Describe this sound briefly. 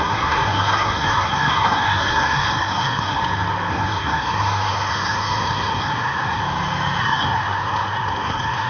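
A boat's engine running, heard underwater as a steady hum with several steady tones.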